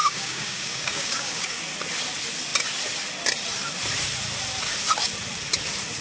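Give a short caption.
Pork pieces sizzling and frying in a hot iron kadai while a spatula stirs them, with sharp, irregular clicks and scrapes of the spatula against the pan over a steady hiss.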